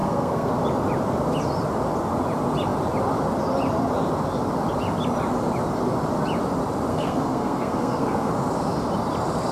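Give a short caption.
Small birds chirping repeatedly in short, high, falling notes over a steady low noise of distant airport activity.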